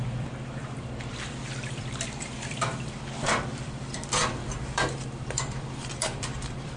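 Hot oil bubbling in a commercial deep fryer over a steady low hum. Then a fried pork chimichanga is lifted out with metal tongs onto a wire draining rack, giving several sharp clicks and pops in the second half.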